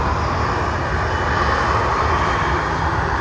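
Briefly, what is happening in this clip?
Rolls-Royce Trent XWB jet engines of an Airbus A350-900 running as the airliner rolls along the runway.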